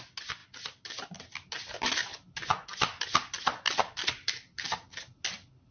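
Tarot cards being shuffled by hand: a fast, irregular run of sharp card slaps and flicks, about three or four a second, stopping shortly before the end.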